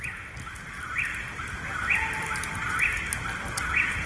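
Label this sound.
bird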